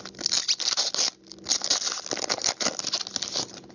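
A foil baseball card pack wrapper being torn open and crinkled by hand, in two spells of rustling with a brief pause about one and a half seconds in.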